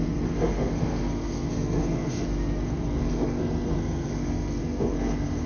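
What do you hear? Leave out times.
Elevated BTS Skytrain electric train heard from inside the car while running.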